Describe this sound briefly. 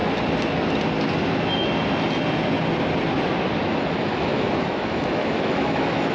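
Airport terminal curbside ambience: a steady wash of traffic and car engine noise from the drop-off lanes.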